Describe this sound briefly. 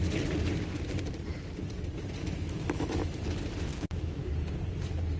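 Double-decker bus running along the road, heard from the top deck: a steady low engine and road drone, with a few sharp rattles and knocks from the bodywork.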